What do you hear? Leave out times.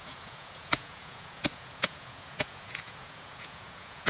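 Repeated chopping.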